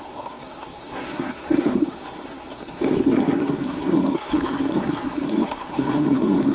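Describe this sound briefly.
Shallow river water gurgling and sloshing close by, in uneven surges with a few sharper splashes, as a hooked American shad is played and brought to the net.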